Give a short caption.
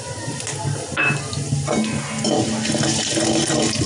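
Whole panch phoron spice seeds hitting hot oil in a kadai and sizzling, the hiss swelling as they fry. A metal spatula stirs and scrapes them against the pan, with a few sharp clinks.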